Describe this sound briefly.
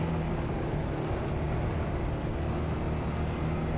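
Can-Am Maverick X3 Turbo RR side-by-side under way, its turbocharged three-cylinder engine running continuously with the pitch drifting up and down as the throttle and speed change.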